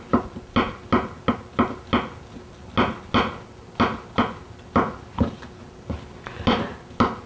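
Kitchen knife dicing portobello mushrooms on a wooden cutting board: a steady run of sharp knocks of the blade striking the board, about two or three a second.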